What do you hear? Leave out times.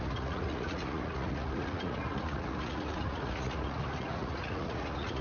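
The 1924 Wee Georgie Wood narrow-gauge (610 mm) steam train running, heard from the carriage behind the locomotive: a steady rumble of wheels on track with scattered clicks and knocks.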